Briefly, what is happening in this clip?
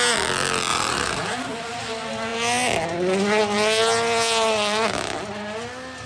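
Toyota GR Yaris engine revving hard, its pitch rising and falling again and again as the car drifts in circles, over the hiss of spinning tyres.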